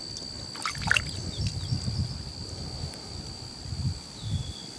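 Water sloshing and trickling as a hand dips into a shallow puddle and lifts out a wet stone arrowhead, with a few faint clicks about a second in. A steady high-pitched tone runs underneath.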